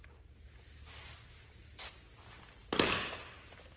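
Trigger spray bottle spritzing slip solution (soapy water) over a car side mirror and its protective film: a short sharp hiss about two and a half seconds in, fading quickly, and a softer spray near the end.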